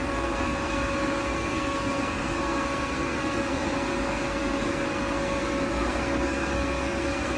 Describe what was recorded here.
on several sites in the city for maribor2012 european capital of culture there are large inflated lit globes on trapezoidal wooden constructions. they are kept inflated with a constant fan that blends with the surrounding soundscape.